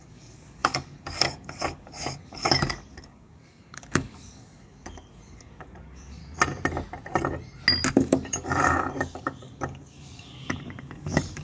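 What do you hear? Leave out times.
Metal clicks, knocks and scraping as a hand-cranked meat grinder is taken apart: the ring nut is unscrewed and the perforated cutting plate is pulled off.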